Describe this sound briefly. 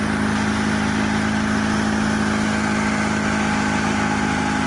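115 hp outboard motor running at a steady towing speed, a constant even drone that does not change pitch, with the hiss of wake water and wind over it.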